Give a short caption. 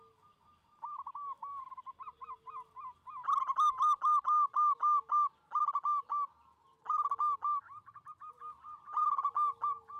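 Zebra dove (perkutut) cooing.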